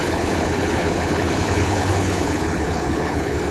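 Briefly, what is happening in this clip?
Belt-driven threshing machine running steadily as bundles of crop are fed into it: a loud, continuous mechanical drone.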